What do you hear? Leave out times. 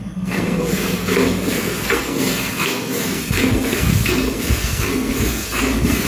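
Water buffalo being milked by hand.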